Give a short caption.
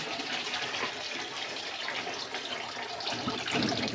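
Clanks and clicks as the kitchen sink drain fittings are handled.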